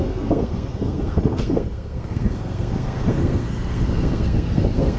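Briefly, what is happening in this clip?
A road vehicle running while on the move, with wind rumbling on the microphone and a faint whine that rises and falls.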